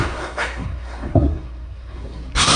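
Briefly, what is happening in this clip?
Cordless power driver run in three short bursts, driving fasteners to secure a car's plastic underbody panel.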